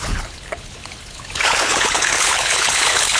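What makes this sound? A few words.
water pouring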